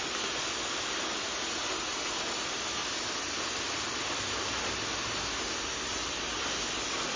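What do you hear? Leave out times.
Powder-coating gun hissing steadily as compressed air blows the powder out, with a faint steady hum underneath.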